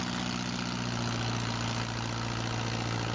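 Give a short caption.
American Legend Cub floatplane's piston engine and propeller running at idle, its engine speed dropping in steps.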